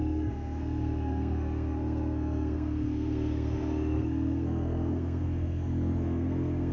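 Off-road vehicle's engine running at a steady speed, its pitch rising and falling only slightly.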